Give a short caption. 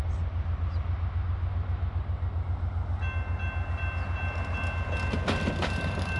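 CSX diesel freight locomotives passing close by, their engines running with a heavy pulsing rumble.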